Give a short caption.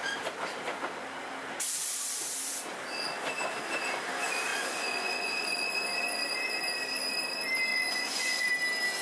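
NJ Transit F40PH2-CAT diesel locomotive and its passenger coaches rolling past, with steady wheel and rail noise.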